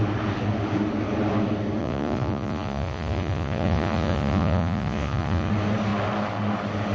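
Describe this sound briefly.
Four Rolls-Royce AE 2100D3 turboprops and six-bladed propellers of a Lockheed Martin C-130J-30 Hercules taxiing on the ground. They make a steady, loud propeller drone with a deep hum.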